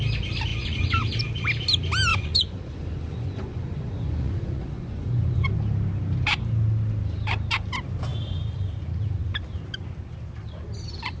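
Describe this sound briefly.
Asian glossy starling (Aplonis panayensis) singing.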